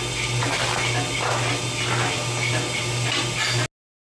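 Large wood lathe running with a big poplar blank turning on it: a steady low hum. A few sharp clicks come near the end, then the sound cuts off abruptly.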